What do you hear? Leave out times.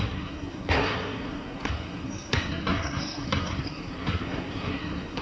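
A basketball bouncing on a hardwood gym floor as players dribble and play, in irregular thuds. Sneakers squeak in short high chirps on the wood.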